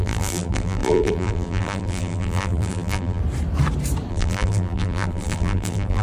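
Notched steel trowel scraping and combing adhesive across a flexible stone veneer sheet, in short repeated strokes with a sharp knock about half a second in, over a steady low hum.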